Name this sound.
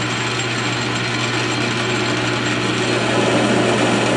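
lathe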